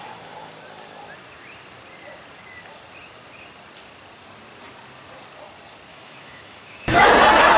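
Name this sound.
laugh track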